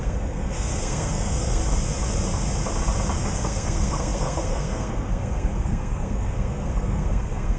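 A long draw on a hookah: a steady hiss of air pulled through the hose and water, starting about a second in and stopping about five seconds in, over a low steady room rumble.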